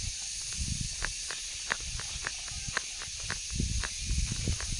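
Footsteps along a dry dirt path, with light crackles of dry leaves and stalks underfoot a few times a second, over a steady high hiss.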